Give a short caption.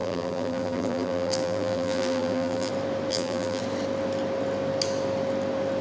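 Steady background hum with a constant tone. A few short, sharp clicks and smacks from chewing rise above it.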